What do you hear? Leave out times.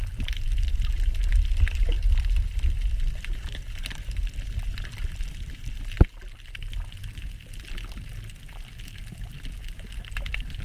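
Underwater sound through a submerged camera.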